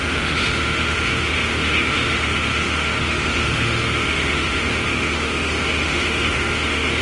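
Dense, continuous peeping of a large flock of broiler chicks over a steady mechanical hum.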